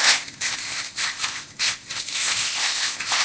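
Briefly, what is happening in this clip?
Aluminium foil being folded, crimped and pressed by hand into a packet, crinkling and crackling in repeated bursts with a few short pauses. A faint steady hum sits underneath.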